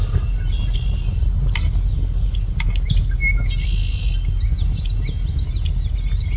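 Birds chirping faintly, a run of quick high chirps from about two and a half to six seconds in, over a low steady rumble.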